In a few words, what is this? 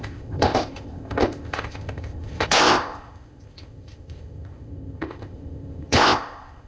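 knocks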